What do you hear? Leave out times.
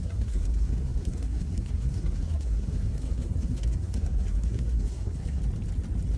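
Fire burning in a fireplace: a steady low rumble of flame with a few sharp crackling pops, two of them clearer than the rest.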